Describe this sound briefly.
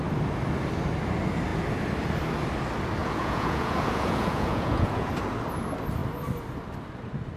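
Road traffic on a city street.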